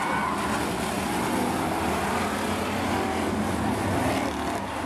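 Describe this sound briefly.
Engines of demolition race cars running around the track, mixed with spectators' voices.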